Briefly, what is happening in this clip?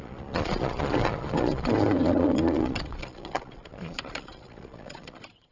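Car cabin rumble of engine and road noise, as picked up by dashcams.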